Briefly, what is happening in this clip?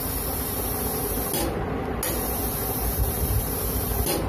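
Flovell F01D12 pneumatic fluid dispenser cycling on its interval timer.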